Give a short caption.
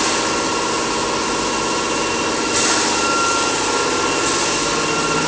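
Aerosol can filling line machinery running steadily.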